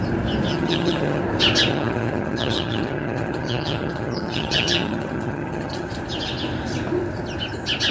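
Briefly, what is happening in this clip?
Wings of house sparrows fluttering as they fly in and out, with many scattered short high chirps, over a steady low hum.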